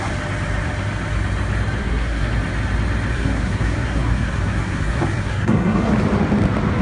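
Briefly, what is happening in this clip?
Hyundai Verna's 1.6 CRDi diesel engine idling steadily after head-gasket work.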